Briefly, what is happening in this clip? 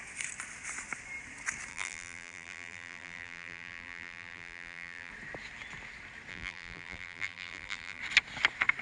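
Paper instruction leaflet rustling and crackling in short bursts as it is handled and unfolded, over a steady background hiss.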